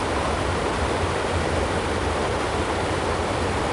玉門關, 埔里鎮成功里 - small waterfall
The sound of the river, small waterfall
Zoom H2n MS+XY +Spatial audio
Nantou County, Taiwan